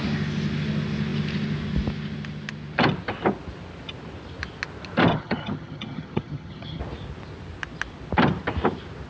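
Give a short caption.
Nissan Navara's central door locks clunking as a newly programmed remote key is tested.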